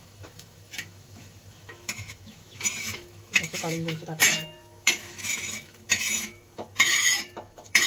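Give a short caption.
A steel spatula clinks and scrapes against an iron tava and a steel plate as fried coriander vadis are lifted off the pan.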